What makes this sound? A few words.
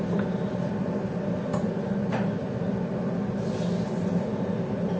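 knife chopping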